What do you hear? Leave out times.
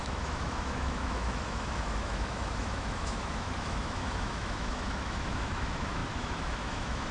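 Steady road traffic noise from passing cars.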